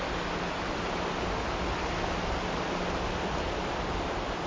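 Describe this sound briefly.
Ocean surf washing onto the beach: a steady rushing that swells a little and eases again.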